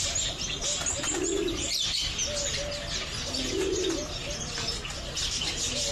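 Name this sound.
pigeon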